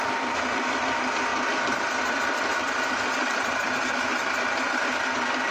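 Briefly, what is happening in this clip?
Belt-driven aluminium meat grinder running steadily, its spinning pulley wheel and auger giving a constant motor hum with a few held tones, as cream wafer cookies are pushed down the hopper and ground.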